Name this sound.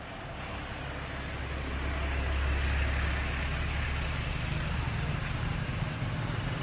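vehicle engine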